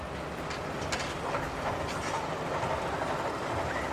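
Roller coaster car running along its steel track: a steady rumble with a few sharp clacks in the first couple of seconds.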